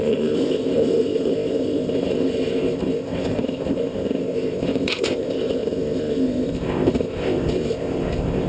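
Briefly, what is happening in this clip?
Dirt bike engine running hard, its pitch rising and falling over and over with the throttle.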